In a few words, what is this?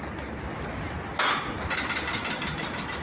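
click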